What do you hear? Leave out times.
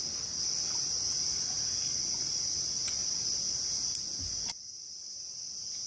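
Steady high-pitched insect chorus of a tropical rainforest, a shrill continuous trilling.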